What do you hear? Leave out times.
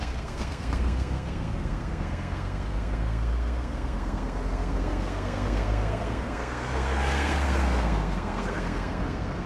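Road traffic going past: a continuous low rumble of vehicles.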